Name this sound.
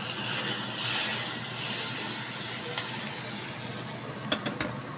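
sizzling oil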